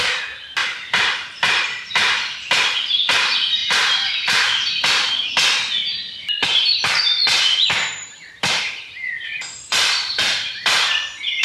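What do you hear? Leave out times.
Songbirds chirping and singing.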